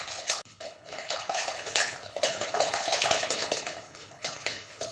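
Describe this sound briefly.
Hand whisk beating an egg, sugar, oil and semolina batter in a glass bowl: fast, continuous clicking and tapping of the whisk against the glass.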